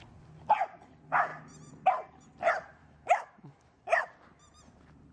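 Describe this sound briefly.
A dog barking in play.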